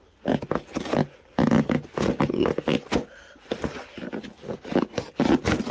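Cardboard LEGO set box being slit open at its seal tabs with a pocket knife, heard as a run of irregular scraping and rustling strokes with short pauses.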